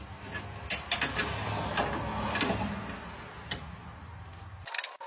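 Light, irregular metal ticks and clicks of a wrench working the nut of a compression-fitting line splice coupler as it is tightened, over a steady low hum that cuts off about four and a half seconds in.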